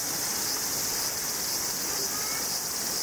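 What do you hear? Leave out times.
Steady, unbroken high buzzing of summer insects.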